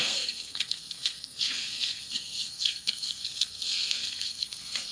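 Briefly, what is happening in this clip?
Hands picking cardamom pod clusters at the base of the plants: rustling of dry leaf litter and crackling, with scattered sharp snaps as pods are pulled off.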